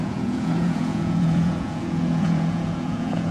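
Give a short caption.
Engines of a large boat passing through the inlet.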